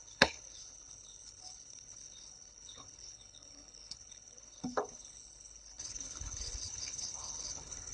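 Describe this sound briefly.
Crickets chirring steadily in a high, even drone.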